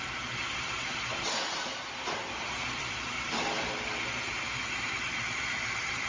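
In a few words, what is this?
machinery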